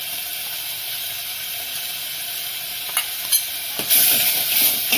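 Ground green masala paste frying in oil in a metal pot, a steady sizzle as it is stirred with a steel ladle. The ladle clicks against the pot twice a little after three seconds. The hiss turns louder and harsher from about four seconds, as powdered turmeric and chilli go into the hot oil and are stirred in.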